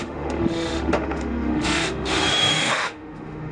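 Cordless drill running in short bursts, spinning the polishing-pad adapter in its chuck, with a few clicks along the way; it stops about two and a half seconds in.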